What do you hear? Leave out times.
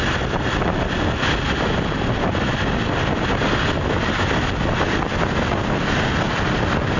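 Steady road noise from a moving vehicle, with wind rushing over the microphone and no engine note standing out.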